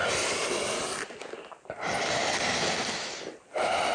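A person breathing deeply and audibly: a breath fading out about a second in, a second long breath from about two to three and a half seconds, and a third beginning near the end.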